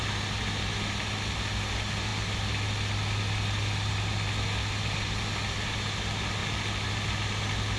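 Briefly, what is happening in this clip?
Cockpit drone of a CASA NC-212-200 Aviocar's twin Garrett TPE331 turboprop engines and propellers in steady low-level cruise: a strong, steady low hum from the propellers under a dense, even rush of engine and airflow noise.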